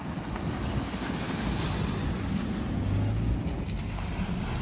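Maruti Suzuki Brezza SUV driving up a dirt bank out of a field onto a track, its engine note swelling briefly about three seconds in, under a steady rumble of wind on the microphone.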